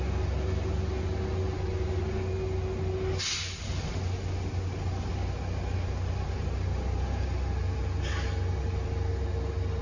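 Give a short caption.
Volvo B7TL double-decker bus's diesel engine heard from on board, pulling hard with a heavy rumble and a slowly rising transmission whine.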